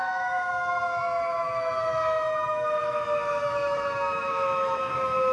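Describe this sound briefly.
Fire trucks' mechanical sirens winding up and coasting down.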